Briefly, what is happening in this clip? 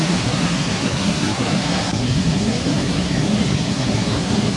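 Sea surf breaking on the shore, with wind, as a steady rushing noise.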